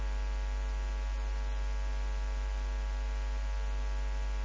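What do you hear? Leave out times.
Steady electrical mains hum with a stack of evenly spaced overtones over a faint hiss; no voices come through it.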